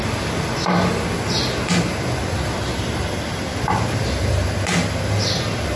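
Wooden rolling pin rolling out dough on a round wooden rolling board, with four sharp knocks about a second apart, the first the loudest, and soft rubbing swishes between them.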